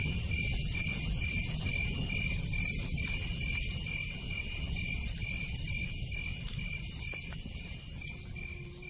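Night insects chirping: a cricket pulsing steadily about three times a second, with a higher-pitched insect buzzing in repeated phrases of about a second each. There are a few sharp crackles, and the whole fades out near the end.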